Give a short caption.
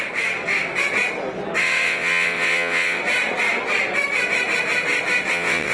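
A contest mallard duck call blown by hand: rapid runs of hen quacks and chatter.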